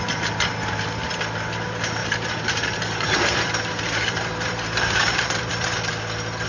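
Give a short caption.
New Holland tractor's diesel engine running steadily under load with a constant whine, while the spring tines of a 13-tine duckfoot cultivator drag through dry clods with continuous rattling and scraping of soil and stones.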